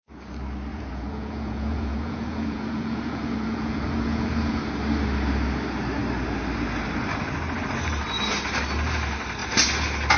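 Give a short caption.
Automated side-loader garbage truck's diesel engine running at a steady low rumble as it pulls up to the bins.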